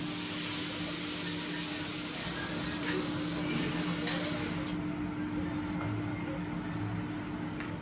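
Teppanyaki griddle station: a steady mechanical hum with a hiss from the hot steel plate, and a few sharp metal clicks of the chef's spatula on the griddle around the middle.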